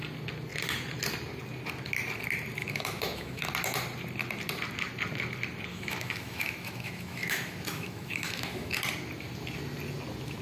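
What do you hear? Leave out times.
Cats eating dry kibble, chewing it with many irregular crisp crunches and clicks.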